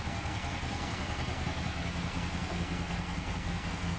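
Honda VFR800 VTEC's 90-degree V4 engine idling steadily.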